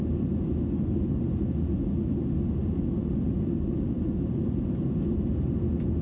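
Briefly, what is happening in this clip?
Jet airliner cabin noise heard at a window seat in flight: a steady, unchanging low rumble of the engines and the air rushing past the fuselage.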